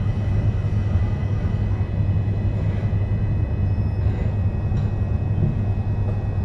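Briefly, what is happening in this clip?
Class 376 electric train standing at a platform, its equipment giving a steady low hum.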